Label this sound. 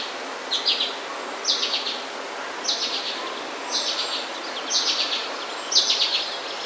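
animal call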